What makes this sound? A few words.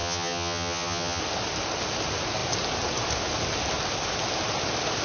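rain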